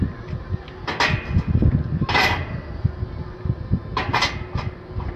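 Lengths of square steel tube clanking against each other and against a steel frame as they are handled and set in place: a few sharp metallic knocks with a short ring, the loudest about two seconds in.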